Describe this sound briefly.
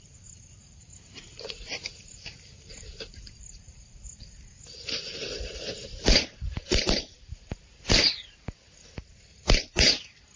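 Mirchi bomb firecrackers bursting inside a plastic pipe: a short hiss.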